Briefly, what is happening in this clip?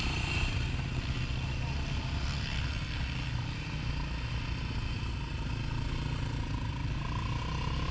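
Yamaha Raptor 250 quad's single-cylinder four-stroke engine running hard under race acceleration among other quads' engines.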